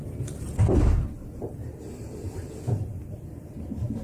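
A cat's paw striking a white cabinet door at floor level: one loud thump about a second in, then two light knocks.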